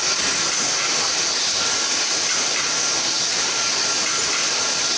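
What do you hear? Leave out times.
Automatic carton case-packing machine running.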